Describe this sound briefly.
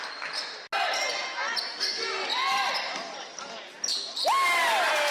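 Basketball game in a gymnasium: the ball bouncing on the hardwood court among shouting players and spectators' voices, all echoing in the large hall.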